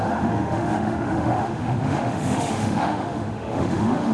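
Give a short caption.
Several BriSCA F1 stock cars' V8 engines running and revving as the cars circulate the oval, the engine note rising and falling as they pass.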